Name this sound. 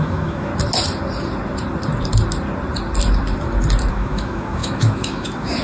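soap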